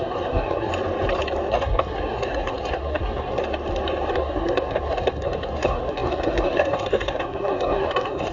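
Rockfall from an earthquake-triggered landslide: stones and grit clatter in a dense stream of small sharp impacts over a continuous rushing noise.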